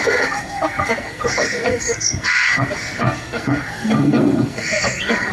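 Chickens in a flock of roosters and hens clucking on and off in short calls, with one louder, short call about halfway through.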